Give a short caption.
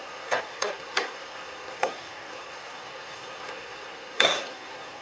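A knife stabbing repeatedly through a fully charged lithium polymer pouch cell into a wooden workbench: sharp, irregular knocks.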